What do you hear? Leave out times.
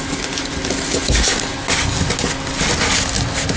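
Shih Tzu chewing and scraping at a cardboard box: irregular scratches, rips and crackles of cardboard, in clusters with short pauses between.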